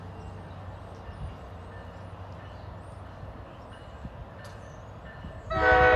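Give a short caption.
NJ Transit trains.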